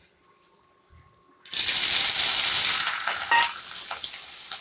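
Soaked dried prawns hitting hot oil in an aluminium kadai. After a second and a half of near silence, a loud sizzle starts suddenly, then settles to a quieter, steady frying hiss, with a brief clink about three and a half seconds in.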